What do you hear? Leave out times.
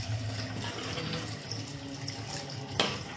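Watery chicken broth in a wok being stirred with a metal ladle: the liquid sloshes steadily.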